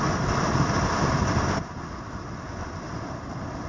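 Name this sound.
vehicle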